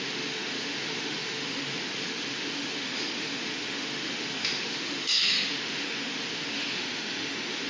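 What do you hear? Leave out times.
Steady burner noise of a glassblowing hot shop's glory hole and furnaces, broken by about five sharp metallic clinks as a steel blowpipe and hand tools knock against the bench and pipe rests. The loudest clink.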